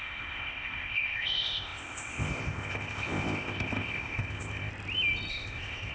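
Open-air riverbank ambience: a steady low rumble and hiss, with a few short high chirps, the loudest rising one about four and a half seconds in.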